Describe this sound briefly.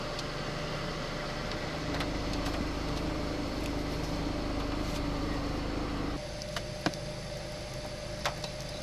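Steady hum of a vehicle idling.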